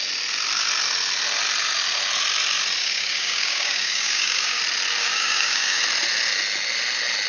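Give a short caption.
Small electric motor of a model railway track-maintenance vehicle whirring as it runs along the track. The whir grows louder as the vehicle comes close.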